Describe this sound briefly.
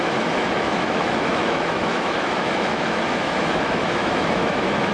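A container freight train hauled by a class 363.5 electric locomotive passes through without stopping.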